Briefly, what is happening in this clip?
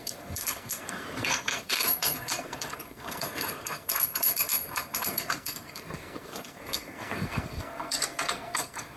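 Scattered metal clicks and clinks as a cast-iron traveling steady rest is handled and bolted onto a metal lathe's carriage, with hand tools and screws knocking on steel.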